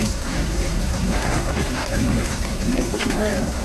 water fall, Ginkakuji gardens, Kyoto - golden coins, red fishes, piled happiness
gardens sonority, kids